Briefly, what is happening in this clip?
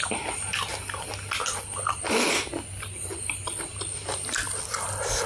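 Close-up eating sounds of boiled beef on the bone: wet chewing, lip smacks and mouth clicks, with fingers pulling meat from a large beef bone.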